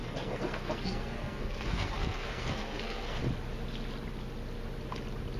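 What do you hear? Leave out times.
Boat motor running steadily with an even hum, while a rod and reel are worked against a hooked fish, giving scattered small clicks and knocks.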